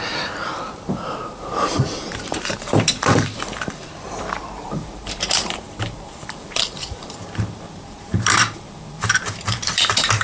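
Handling noises on a workbench: a few sharp knocks and clicks, spread out, as a circuit board is turned over and set down and a desoldering pump is picked up.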